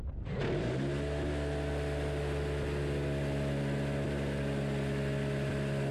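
Phalanx CIWS six-barrel M61A1 20 mm Gatling cannon spinning up and opening fire about half a second in, then firing one steady, unbroken burst at its very high rate of fire, up to 4,500 rounds a minute.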